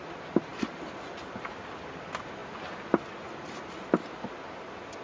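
A heavy cleaver chopping through raw octopus onto a wooden chopping block: a handful of sharp, separate chops at uneven intervals, two close together about half a second in and others near the middle and end.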